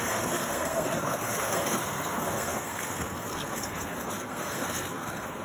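Shallow river running over gravel and rocks, a steady rush of water.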